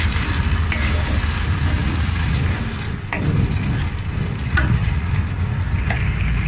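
Rice and grated tomato sizzling steadily as they are sautéed in a pot on a gas stove, with a few light clicks over the middle and later part.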